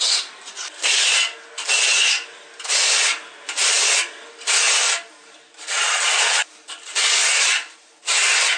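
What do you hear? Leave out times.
Steel notched trowel scraping tile adhesive across a cement-rendered wall.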